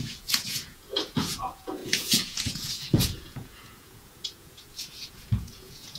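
Russian Tsvetnaya Bolonka puppies moving about on foam floor mats: faint, scattered scuffs and taps.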